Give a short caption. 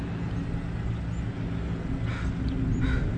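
Steady low outdoor rumble.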